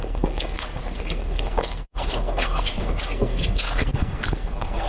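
Close-miked eating sounds: chewing with many short wet mouth clicks and crackles while biting into a soft floss-coated bun. The sound cuts out for an instant about two seconds in.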